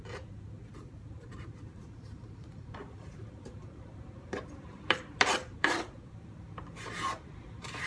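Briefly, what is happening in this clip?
Kitchen knife cutting through a firm, not-too-ripe mango onto a plastic cutting board.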